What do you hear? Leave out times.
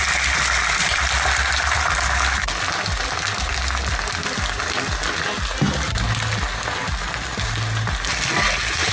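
Egg whites sizzling in a hot frying pan as they are poured in.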